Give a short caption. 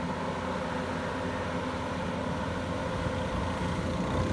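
Diesel engine of a tanker tractor-trailer running on a hairpin bend.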